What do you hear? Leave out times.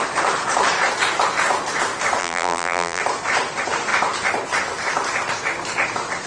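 Audience applauding.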